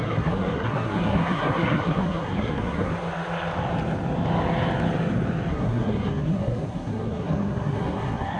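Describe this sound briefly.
Two Aerocopter AK1-3 light helicopters in flight, their piston engines and rotors giving a steady droning hum.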